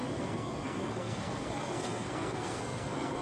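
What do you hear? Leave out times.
London Underground Central Line 1992 Stock tube train pulling out along the platform, its wheels and running gear rumbling steadily, with a faint whine rising in pitch as it gathers speed.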